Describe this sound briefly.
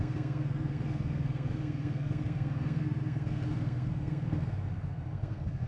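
Motorbike engine running steadily under way, with road noise.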